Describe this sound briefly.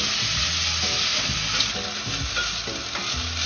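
Sliced onions sizzling in hot olive oil in a stainless steel pot, starting sharply as they drop in and stirred with a spatula.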